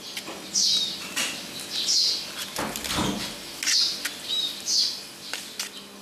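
A small bird chirping repeatedly, short high chirps about once a second. Under it, paper crinkles and rustles as a kitten bats a hanging paper bag, loudest about halfway through.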